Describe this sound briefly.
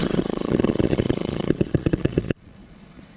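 Spinning fishing reel being cranked in after a cast.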